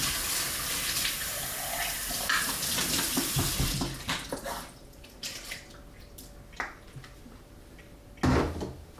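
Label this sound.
water tap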